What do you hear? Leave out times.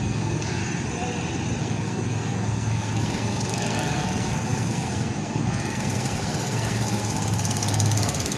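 Steady low rumble of a train approaching in the distance, with a constant low hum and no sharp noises.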